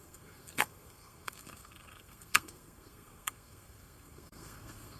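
Four scattered sharp knocks on a wooden chopping block, the clearest about a second in and again about two and a half seconds in, over a quiet background.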